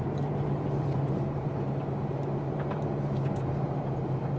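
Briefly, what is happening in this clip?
Ferrari FF's V12 engine heard from inside the cabin, running steadily with a constant low hum and road noise, neither revving up nor down.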